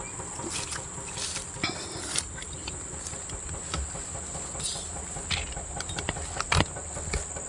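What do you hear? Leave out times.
A steady, high-pitched chorus of insects, with scattered light clicks and patters over it.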